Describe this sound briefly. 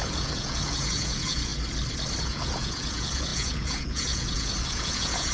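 Steady outdoor noise of wind and small waves lapping at the water's edge, with a low steady hum underneath.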